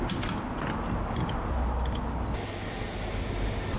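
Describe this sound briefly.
Filling-station diesel pump dispensing fuel into a car's tank: a steady run of pump and fuel flow.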